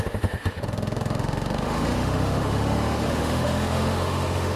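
An Arctic Cat ATV engine starts with a second of rough, uneven firing and then runs steadily, pulling under load as it tows a van.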